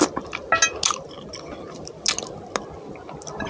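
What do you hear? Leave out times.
Close-miked eating sounds of a person eating curry gravy with his fingers: wet chewing and smacking with many irregular sharp mouth clicks, while his fingers wipe the gravy off a plate.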